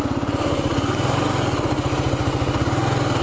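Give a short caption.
Kawasaki KLR650 single-cylinder four-stroke engine running at low speed with a steady, rapid pulse as the bike creeps into the shallow edge of the creek.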